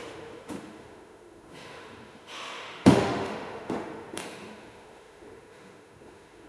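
A 9 kg medicine ball knocking against the wall on a wall-ball throw. About two and a half seconds in it is dropped onto the gym floor with a loud thud that echoes, and two smaller knocks follow as it bounces.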